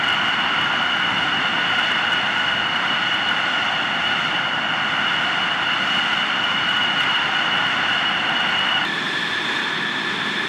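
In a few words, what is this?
jet engine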